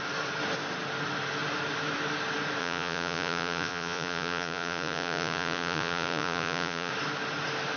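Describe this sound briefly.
Automatic glass bottle washing machine and its bottle conveyors running steadily: a continuous machine noise with a few steady tones.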